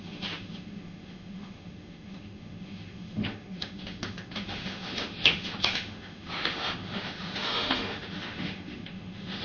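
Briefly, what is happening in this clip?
Irregular rustling, crinkling and small clicks of paper and plastic packaging being handled as a DNA cheek-swab kit is opened, over a steady low room hum.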